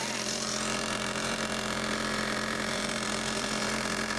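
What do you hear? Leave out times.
Old electric hand sander running steadily, shaking a clamped stainless steel tray of hot water and degreaser, so the tray and liquid buzz and rattle as a makeshift ultrasonic-style parts cleaner.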